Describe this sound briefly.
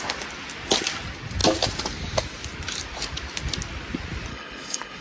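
Axe chopping firewood on a stump chopping block.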